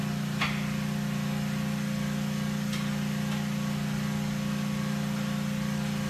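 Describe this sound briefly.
Steady low machine hum.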